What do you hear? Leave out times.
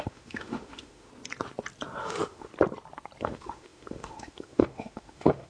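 Close-miked eating sounds: chewing with sharp, wet mouth clicks.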